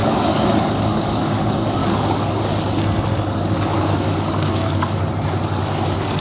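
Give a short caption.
Motorboats running past on a river: a steady engine drone with the rush of water and wind on the microphone. A small click comes just before, as a folding knife is closed.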